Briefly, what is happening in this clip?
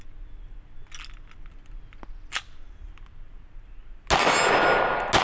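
Hi-Point C9 9mm pistol firing.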